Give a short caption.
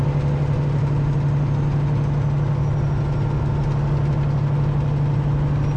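Detroit Diesel engine of a Peterbilt 379 truck running at a steady speed, a constant low drone that holds unchanged throughout.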